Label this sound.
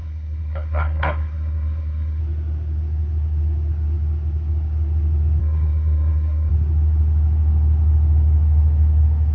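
rumble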